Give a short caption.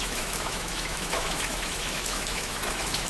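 Steady rain falling, an even hiss dotted with many sharp ticks of single drops striking.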